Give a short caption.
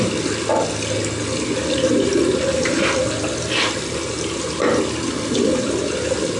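Bathroom tap running steadily into a sink, with several short sharp clicks and knocks now and then.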